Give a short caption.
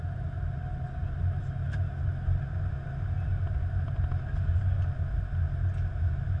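Steady low rumble on the flight deck of an Airbus A330-200 rolling slowly along a concrete runway, with a faint steady hum above it and a few light clicks; it grows slightly louder over the stretch.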